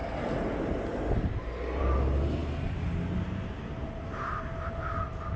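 Wind rumbling on the microphone and road noise from riding an e-bike along a street with traffic, heaviest about one and a half seconds in, with a thin steady whine underneath. A few short chirps come near the end.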